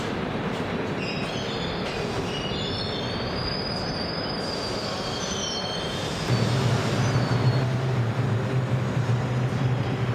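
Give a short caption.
New York City Subway train running along the platform: a steady rumble of wheels on rail.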